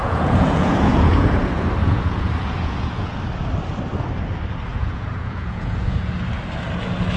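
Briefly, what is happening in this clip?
Road traffic on wet streets: cars passing with a tyre hiss that swells and fades several times over a steady low rumble.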